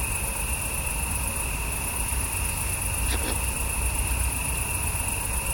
Hlubocepy Lake and swans
HluboÄepy Lake at night. 5 min. walk from the railway bridge. Two swans are begging for a piece of bread and hissing to threaten me. Crickets and cicades chirping as if we are somewhere in The Carpatian Mountains. The 18 meter deep little lake created in 1907 strong watersource in the stone quarry. One of the best places in Prague for swimming.
Prague-Prague, Czech Republic, 28 August 2008